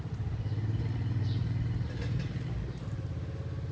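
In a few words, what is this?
engine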